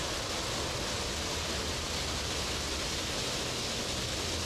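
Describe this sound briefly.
Garden hose with a spray nozzle filling a plastic kiddie pool.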